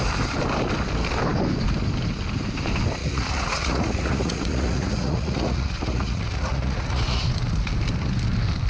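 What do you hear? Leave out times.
Wind buffeting an action camera's microphone during a fast mountain-bike ride over a rough dirt trail, with scattered clicks and knocks from the tyres and bike over stones and bumps.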